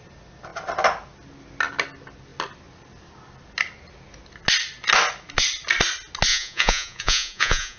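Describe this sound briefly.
Ratchet-type plastic pipe cutter cutting through a CPVC pipe: as the handle is squeezed step by step.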